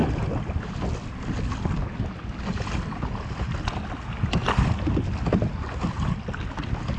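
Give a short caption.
Kayak paddle strokes splashing through choppy sea water.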